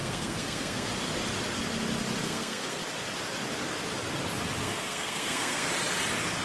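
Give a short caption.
Road traffic on a city street: cars and motorcycles passing, a steady wash of engine and tyre noise that swells and fades as vehicles go by.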